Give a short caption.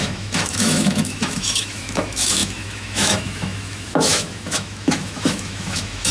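Kitchen knife scraping and slicing through a conger eel's flesh and backbone against a wooden cutting board, in short rasping strokes. Several sharp knocks of the blade on the board.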